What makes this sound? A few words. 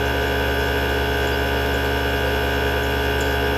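centrifuge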